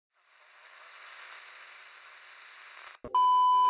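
A hiss of TV static fades in and holds for about three seconds, then cuts off with a click. A very loud, steady test-tone beep, the tone that goes with colour bars, follows near the end.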